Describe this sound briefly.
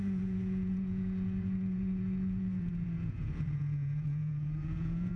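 Sport motorcycle engine at track speed, heard onboard with wind rushing over the microphone.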